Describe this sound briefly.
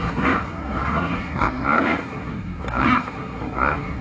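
Several 250-class motocross bikes sitting at the starting gate, their engines running together and revved again and again in short blips while waiting for the gate to drop.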